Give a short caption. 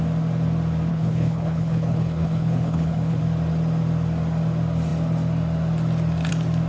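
A steady low machine hum with an even, rapid throb underneath, unchanging in level throughout.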